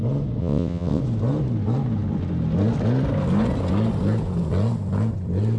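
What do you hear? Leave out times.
Jeep Grand Cherokee engine revving up and down again and again as it drives hard past on gravel, with stones crackling under the spinning tyres.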